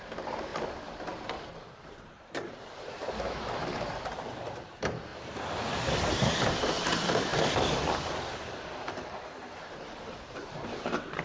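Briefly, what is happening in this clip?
Skateboard wheels rolling across a waterslide bowl, the rumble swelling and fading as the rider carves back and forth, with several sharp clacks from the board.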